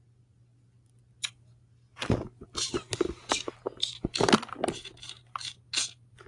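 Handling noise on a phone held close: about two seconds in, after a near-silent stretch, an irregular string of scrapes, rubs and knocks begins as fingers cover and rub against the phone.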